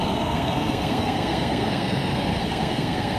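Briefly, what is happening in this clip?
Hose-fed gas torch burning with a steady rushing hiss while its flame heats a steel leaf spring for bending.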